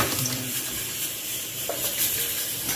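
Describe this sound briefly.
Glass sugar jar and other containers being moved and set down in a plastic basket tray, with a plastic sheet liner rustling and a few light knocks.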